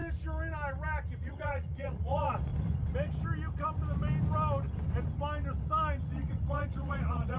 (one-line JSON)
{"title": "MCAGCC Twenty Nine Palms, Twentynine Palms, CA, USA - Simulation Iraqi village Twentynine Palms", "date": "2012-04-18 10:53:00", "description": "Tour guide setting the stage as we approach the simulated Iraqi village named Wadi al-Sahara.", "latitude": "34.25", "longitude": "-116.02", "altitude": "634", "timezone": "America/Los_Angeles"}